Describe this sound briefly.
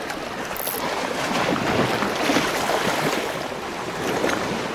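Sea waves washing over shoreline rocks. They come in several rising and falling surges.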